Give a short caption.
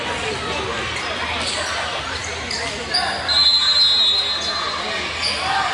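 Busy volleyball-gym sound in a large echoing hall.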